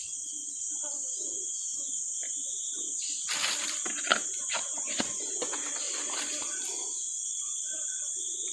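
A steady, high-pitched chorus of forest insects drones throughout. From about three to six and a half seconds in, close rustling and a few sharp clicks come from fishing tackle being handled while a hook is baited.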